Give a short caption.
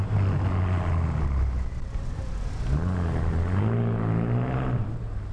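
BMW M5 F10's twin-turbo V8, breathing through a full Akrapovič exhaust, pulling away at low speed.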